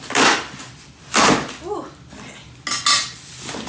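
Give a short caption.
Packing tape being picked at and torn off a large cardboard box, with cardboard scraping and rustling in irregular bursts.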